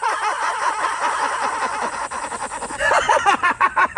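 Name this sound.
laughter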